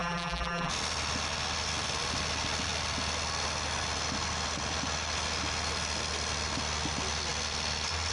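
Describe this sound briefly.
Turbocharged International Harvester diesel tractor engine idling hitched to a pulling sled.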